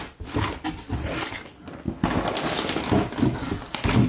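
Packaging rustling and knocking as items are rummaged through in an open cardboard shipping box, with plastic bags crinkling and jars bumping, in irregular bursts.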